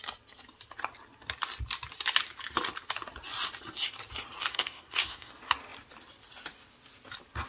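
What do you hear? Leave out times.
Paper bills and a savings-challenge envelope being handled, rustling and crinkling in irregular bursts with small clicks as cash is counted out and stuffed into the challenge's pockets.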